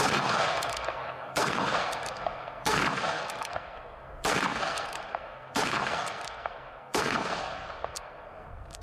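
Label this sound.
revolver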